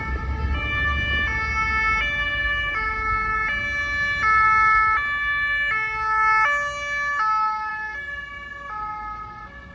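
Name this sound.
siren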